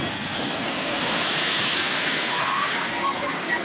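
Rushing, splashing water from a shoot-the-chutes ride boat coming down its drop into the splash pool; the spray noise swells in the middle.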